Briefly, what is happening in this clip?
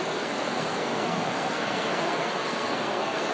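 Empty double-stack container well cars rolling past on the rails.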